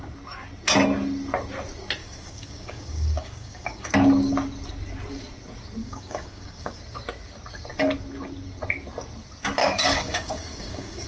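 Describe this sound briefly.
A potato kachori deep-frying in hot oil in a kadhai, the oil sizzling steadily, while a perforated steel skimmer knocks and scrapes against the pan several times.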